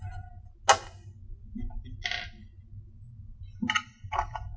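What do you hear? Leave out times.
Scattered small clicks and light clatter of hands handling the metal and plastic parts at a motherboard's CPU socket.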